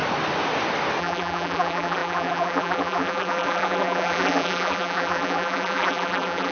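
Steady hiss of street traffic, cars passing on the road with their tyres and engines blending into an even wash of noise.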